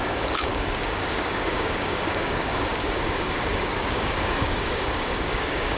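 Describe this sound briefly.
Steady rush of river water flowing over stones.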